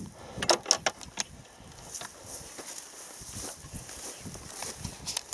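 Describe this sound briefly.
Wind buffeting an outdoor camera microphone.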